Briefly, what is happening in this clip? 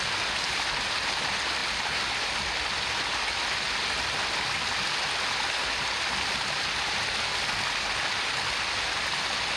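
A small spring-fed stream, just risen from an underground cavity, spilling over a rock lip in a short cascade. The water makes a steady, unbroken splashing rush.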